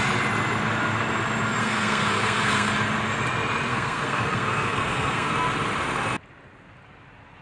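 M1150 Assault Breacher Vehicle driving, its gas-turbine engine and tracks making loud, steady noise. The noise cuts off abruptly about six seconds in, leaving only faint background noise.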